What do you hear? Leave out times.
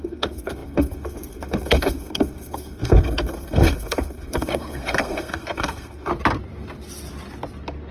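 Sizzix Big Shot die-cutting machine being cranked, the acrylic cutting plates with a metal die and card passing through its rollers, giving a run of irregular clicks and knocks.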